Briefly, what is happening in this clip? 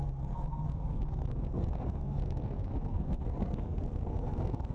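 Ford 351 Windsor small-block V8 in a BMW E34 race car, heard from inside the cockpit under hard racing use: its pitch climbs through the revs and drops back several times on shifts and lifts, over a heavy rumble of road and wind noise.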